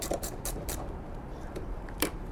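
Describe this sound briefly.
Light metallic clicks and ticks of 4 mm hex keys working the brake pad retaining bolts on a go-kart brake caliper as the bolts are undone.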